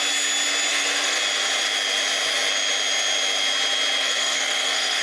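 Electric hand mixer running steadily, its beaters whisking cake batter in a glass bowl: an even motor whine with a high tone and a lower hum that do not change.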